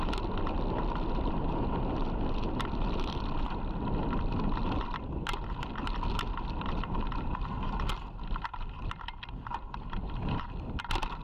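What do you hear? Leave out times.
Mountain bike ridden fast over a rough dirt trail, recorded from a camera mounted on the bike or rider: a continuous rumble of tyres and frame over the ground, with many sharp rattles and knocks as it bounces over bumps.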